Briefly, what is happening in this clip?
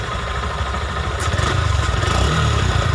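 Honda X-Blade BS6's 163cc air-cooled, single-cylinder, fuel-injected engine idling, heard at its twin-outlet exhaust just after being started.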